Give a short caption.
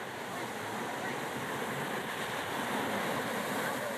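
Steady rush of ocean surf mixed with wind buffeting the microphone.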